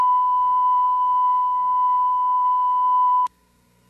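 Steady 1 kHz line-up tone on the slate of a broadcast videotape, the reference tone for setting audio levels. It holds one pitch for about three and a half seconds, then cuts off suddenly with a click.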